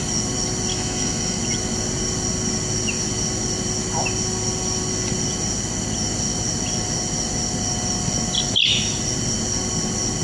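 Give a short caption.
Week-old chicks peeping now and then in short, high chirps.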